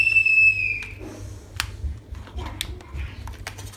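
A clear whistle-like tone lasting about a second, then a few faint sharp clicks and soft rustles of cabbage leaves being folded and pressed against a steel plate.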